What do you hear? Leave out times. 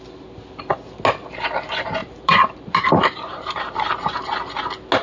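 A metal spoon stirring chia seeds into pancake batter in a glass bowl: many quick, irregular clinks and scrapes of the spoon against the glass.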